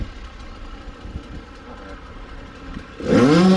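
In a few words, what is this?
dirt bike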